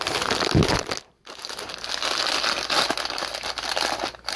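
Plastic poly mailer bag crinkling and crackling as it is handled and opened, loudest just before a brief break about a second in.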